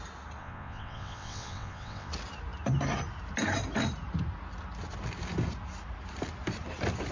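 Small objects being handled and set down: a few sharp knocks and clinks, the loudest two about two and a half to three and a half seconds in, then lighter taps.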